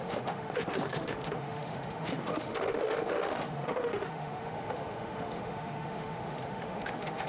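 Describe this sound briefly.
A hand tool scraping against a wooden MDF subwoofer enclosure in bursts of rapid strokes, with short pauses between bursts, over a steady hum.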